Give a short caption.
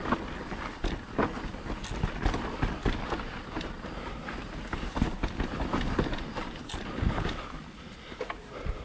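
Mountain bike riding over rough trail: tyres rolling over dirt and rocks, with the chain and frame rattling and frequent sharp knocks as the suspension takes hits.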